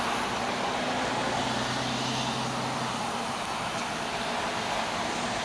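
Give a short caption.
City buses driving past one after another: steady engine and road noise.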